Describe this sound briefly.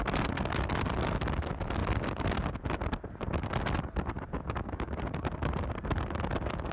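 Heavy wind buffeting the microphone from a moving vehicle, gusting unevenly over the vehicle's low road and engine rumble.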